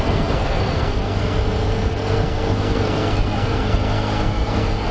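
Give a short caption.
Honda CT125's single-cylinder four-stroke engine running steadily while the bike cruises on a sealed road, its note rising and dipping a little with the throttle, recorded from the bike.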